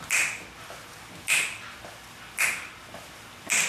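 Four finger snaps about a second apart, keeping a steady beat.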